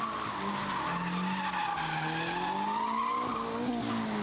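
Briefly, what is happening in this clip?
A car being drifted.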